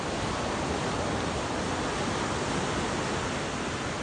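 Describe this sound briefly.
Ocean surf breaking and washing over the shallows, with wind on the microphone.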